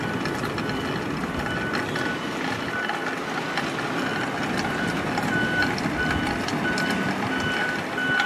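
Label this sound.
reversing alarm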